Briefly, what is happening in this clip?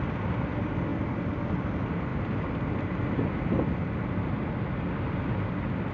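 Steady road and engine noise heard inside a car cruising at highway speed.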